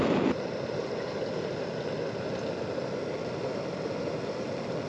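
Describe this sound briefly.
Backpacking canister stove, a Jetboil Stash, being lit to boil water: a few clicks of handling.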